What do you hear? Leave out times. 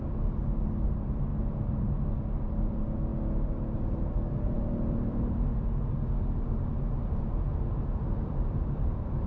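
BMW 840i's twin-turbo inline-six running steadily at highway cruise, heard from inside the cabin over a heavy low road and tyre rumble.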